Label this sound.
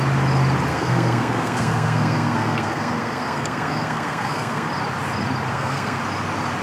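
insects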